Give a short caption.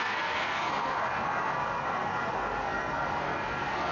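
Passing vehicles.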